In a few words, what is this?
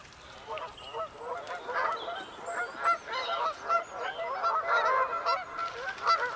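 goose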